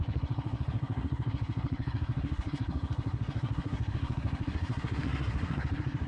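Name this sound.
engine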